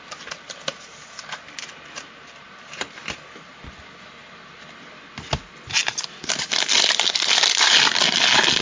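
Foil trading card pack wrapper crinkling as it is handled and opened, starting about six seconds in and loudest near the end. Before that, only a few light clicks.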